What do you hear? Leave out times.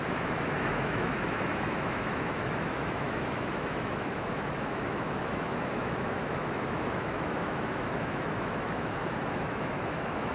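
Steady roar of heavy ocean surf.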